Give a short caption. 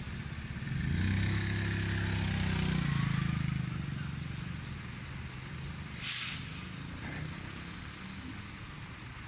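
Scania G440 diesel truck running under a steady low hum.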